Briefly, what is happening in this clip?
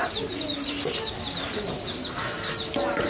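Chickens calling.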